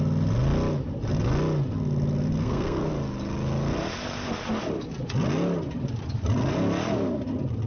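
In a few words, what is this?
racing buggy engine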